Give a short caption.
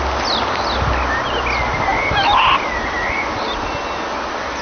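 Several birds calling and singing faintly: scattered chirps and warbled phrases over a soft hiss.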